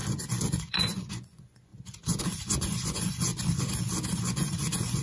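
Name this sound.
mortar and pestle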